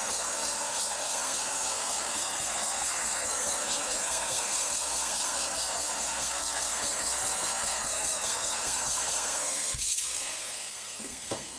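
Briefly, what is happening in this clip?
Vacuum cleaner running with a narrow hose nozzle, giving a loud steady airy hiss.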